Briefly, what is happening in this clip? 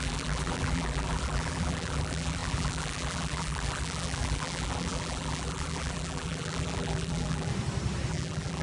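Steady rushing noise of traffic driving through floodwater, tyres splashing through the standing water, over a low, unsteady rumble of wind on the microphone.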